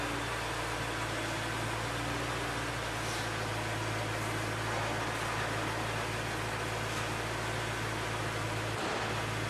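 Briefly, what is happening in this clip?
A 2003 Lexus LS430's V8 idling steadily through an aftermarket TOM's full exhaust.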